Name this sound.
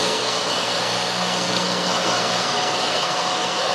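table saw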